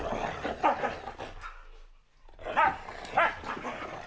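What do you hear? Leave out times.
Siberian huskies play-wrestling and vocalizing at each other, in three bouts with short pauses between.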